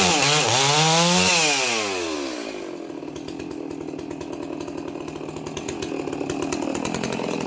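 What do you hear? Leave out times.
A Holzfforma G660 two-stroke chainsaw being broken in, cutting through stacked firewood at full throttle, its engine note dipping briefly as the chain loads in the wood.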